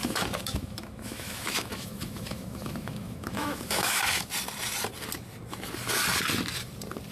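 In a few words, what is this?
snow shovel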